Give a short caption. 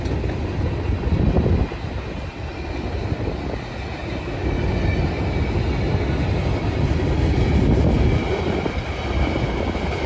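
Diesel-hauled freight train passing close by.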